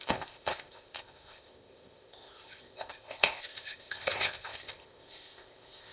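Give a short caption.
Scattered clicks, knocks and short rustles of handling around a wire kennel pen and blanket.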